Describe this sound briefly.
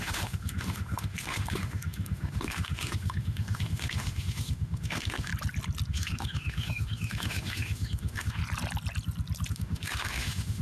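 Muddy water trickling and dripping in a shallow, nearly drained pool, with scattered small splashes and ticks over a steady low hum.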